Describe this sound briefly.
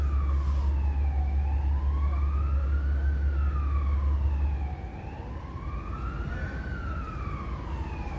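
Emergency-vehicle siren wailing.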